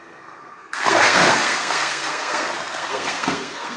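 A boy jumping into a swimming pool: a sudden loud splash about a second in, then the water keeps splashing and churning as he swims.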